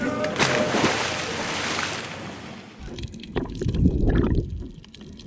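Loud rushing and splashing water. From about two and a half seconds in, it turns to dull bubbling and sloshing, as heard with the microphone at or under the water's surface.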